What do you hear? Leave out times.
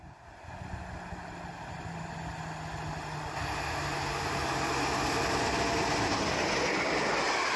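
Passenger train hauled by an electric locomotive passing through a station without stopping.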